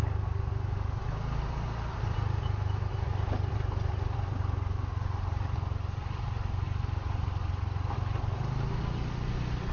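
Motorcycle on the move, its engine and the ride making a steady low rumble.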